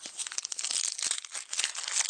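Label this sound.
foil wrapper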